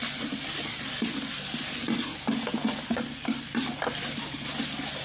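Scrambled egg and chopped tomato sizzling in margarine in a wok while being stir-fried, with a metal spatula scraping and clacking against the pan many times, most often from about two seconds in.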